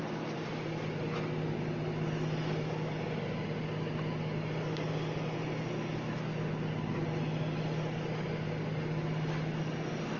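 Steady low mechanical hum with a faint hiss, holding one pitch without change, with a single faint tick about four and a half seconds in.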